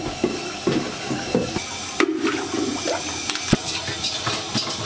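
A toilet flushing: a steady rush of water with uneven gurgles, and a single sharp click about three and a half seconds in.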